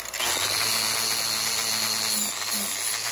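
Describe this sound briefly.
Angle grinder running with a wire cup brush, the wire bristles scrubbing forge scale off a hand-forged steel spoon. The motor's pitch wavers as the brush bears on the metal.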